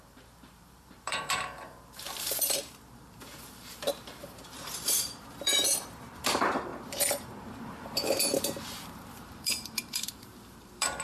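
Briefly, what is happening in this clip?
Metal parts and tools clinking and clattering during hand work on a truck's front wheel hub and axle end: a string of separate sharp clinks with short pauses between.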